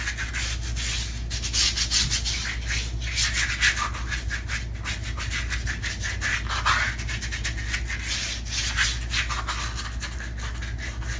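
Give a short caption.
Rapid scratchy strokes of a colour stick scrubbed back and forth over a large sheet of paper, laying down blue colour.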